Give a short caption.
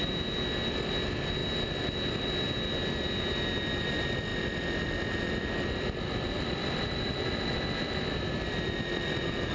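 Honda VFR800 motorcycle's V4 engine running at a steady road speed, mixed with heavy wind rush and road noise at a camera mounted low by the front wheel.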